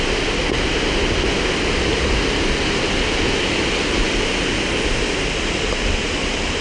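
Steady rush of falling and flowing water from a nearby waterfall and stream, an even hiss with no changes, broken by a few short sharp clicks.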